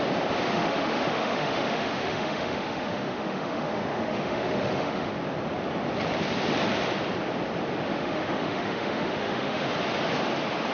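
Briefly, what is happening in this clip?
Pacific surf breaking and its foam washing up and back over the sand, a continuous rushing that swells and eases.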